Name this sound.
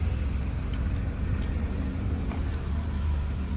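rooster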